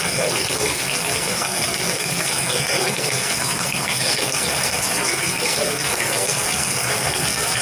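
Cut potato strips deep-frying in hot oil: a steady sizzle with many small crackles.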